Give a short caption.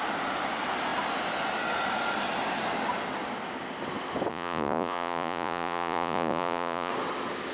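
Road traffic: cars and pickup trucks driving past on a town road.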